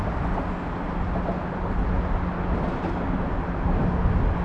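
Steady low engine drone with a constant hum and no breaks.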